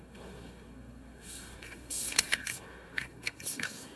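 A small metal diecast model car being handled in the fingers. After a quiet start with a faint low hum, there is rustling and several light clicks and taps in the second half.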